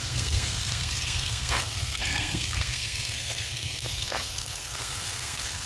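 Pork sizzling on a hot gopdol stone griddle over a wood fire: a steady frying hiss, with a couple of faint clicks.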